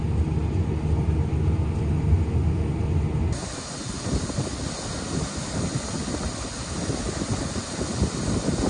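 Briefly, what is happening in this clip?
Combine harvester cutting corn, heard from inside the cab: a loud, steady machine drone with a held hum.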